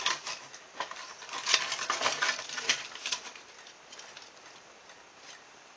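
Light plastic clicks and rustles as a toy RC car's plastic body shell is taken off its chassis and handled, busiest in the first three and a half seconds, then dying away.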